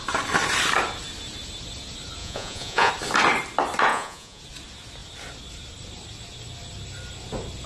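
Steel knife blades clinking and knocking as they are handled and set down, with a few light knocks near the start and a quick cluster of three or four sharper clinks about two and a half to three and a half seconds in.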